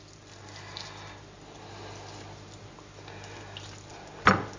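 Cooked chicken breast being torn apart by hand: quiet, irregular tearing and crackling of the meat. A single sharp knock comes about four and a half seconds in.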